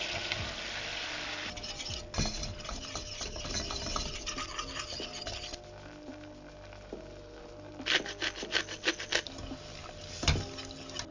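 Butter sizzling in a hot stainless-steel saucepan, then a wire whisk stirring and scraping round the pan as the roux and milk are worked into a béchamel sauce. A run of quick whisk strokes against the pan comes about two-thirds of the way through.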